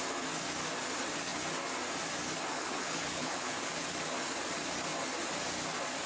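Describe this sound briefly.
Homemade band sawmill running steadily, its gasoline engine driving the band blade as the head travels through a timber in a cut.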